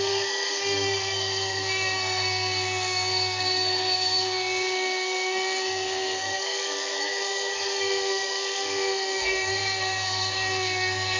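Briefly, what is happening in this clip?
Dremel rotary tool running at high speed with a steady high whine as its bit carves wood.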